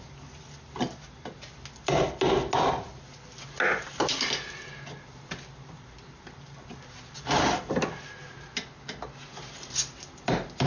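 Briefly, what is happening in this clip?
Hammer tapping a screwdriver driven behind the rubber tailshaft seal of an NV3500 five-speed transmission to pry the seal out. The taps come in quick bursts of several sharp knocks, with pauses between.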